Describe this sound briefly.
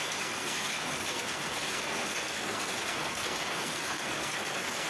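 Power loom with a jacquard head running at full speed: a loud, steady, fast mechanical clatter that never lets up.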